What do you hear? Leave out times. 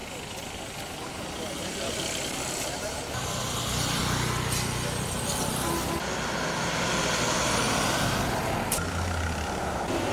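Outdoor street ambience of passing traffic and indistinct crowd voices.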